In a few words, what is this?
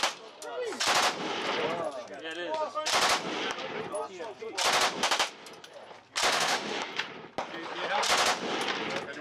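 pistol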